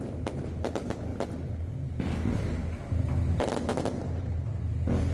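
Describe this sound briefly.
Aerial fireworks shells bursting overhead.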